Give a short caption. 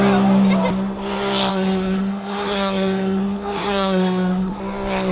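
Two Can-Am side-by-side UTVs tethered by a tow strap, both in high range, spinning a donut together on snow-covered ice.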